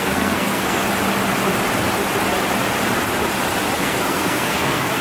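Shallow woodland stream rushing over rocks in small rapids: a steady, even rush of water.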